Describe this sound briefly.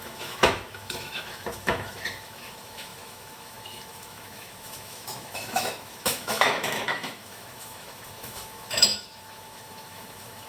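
Kitchen clatter at a stove: a dozen or so separate metal knocks and clinks of pots, lids and utensils, including a tin can set down on the glass hob.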